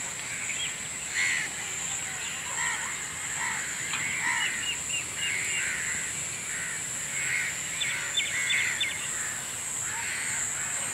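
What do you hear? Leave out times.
Birds calling: short repeated caw-like calls scattered throughout.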